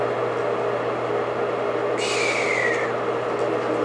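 AC blower motor and fan running steadily on a 555-timer PWM speed controller, a constant whir with a faint hum. About two seconds in, a brief high squeal falls in pitch for about a second.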